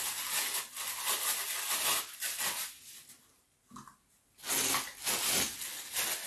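Plastic packaging crinkling and rustling as it is handled, in short irregular crackles, with a break of near silence about three and a half seconds in.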